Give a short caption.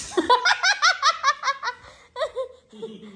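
Laughter.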